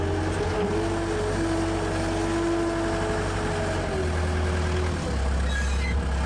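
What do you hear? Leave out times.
Bobcat skid steer loader's engine running steadily while it drives the 72-inch sweeper broom attachment over pavement, heard from the operator's seat.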